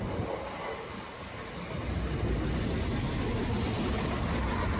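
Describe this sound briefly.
Diesel multiple-unit passenger train passing over a level crossing: engine running and wheels rumbling on the rails.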